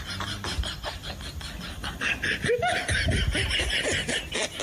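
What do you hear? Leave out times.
People laughing.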